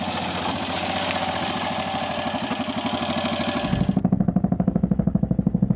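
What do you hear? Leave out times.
A side-by-side utility vehicle's engine running as it drives across a grass paddock.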